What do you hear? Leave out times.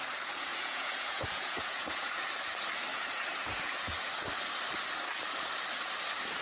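Steady rushing hiss of a small waterfall and its stream, with scattered light clicks and taps over it.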